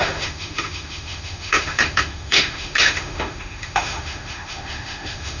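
Cutlery clicking and scraping on plates as people eat: a handful of light clinks, most of them between about one and a half and four seconds in, over a faint low hum.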